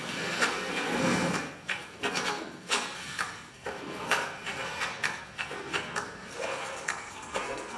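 Soundtrack of a promotional film playing over a hall's loudspeakers: a run of irregular knocks and clicks over a hazy background, with a brief swell about one and a half seconds in.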